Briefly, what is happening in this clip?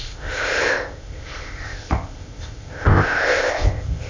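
A woman's audible breathing during a lunge-and-balance exercise, with two long exhales, and a few dull thuds of trainers landing on a floor mat.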